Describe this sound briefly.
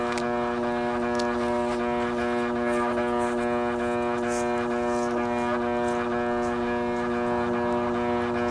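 Eureka Edge Kleener upright vacuum's motor running with a loud, steady whine while it overheats and smokes on its way to burning out.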